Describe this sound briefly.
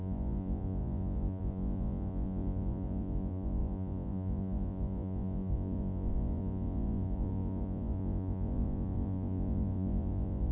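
Steady low rumble of a car driving on a highway: tyre and engine noise at cruising speed, even throughout with no distinct events.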